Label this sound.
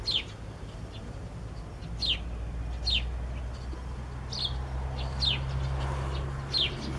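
bird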